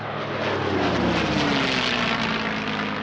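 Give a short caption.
A P-51D Mustang's Packard Merlin V12 engine in a low flypast.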